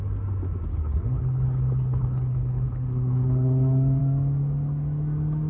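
Subaru WRX's turbocharged flat-four engine heard from inside the cabin through a downshift: the engine note steps up in pitch about half a second in as the lower gear takes hold, then climbs steadily as the car pulls in that gear.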